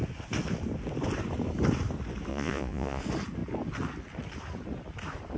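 A walker's footsteps on coarse lakeshore sand and gravel, one step roughly every half second to second, under a steady low buffeting of wind on the microphone.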